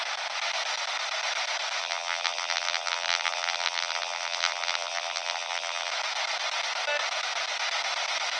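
P-SB7 spirit box sweeping through radio stations: a steady hiss of radio static from its small speaker, broken by brief faint snatches of sound about seven seconds in and again near the end, which the investigator takes for spirit replies, 'Heaven' and 'I'm here'.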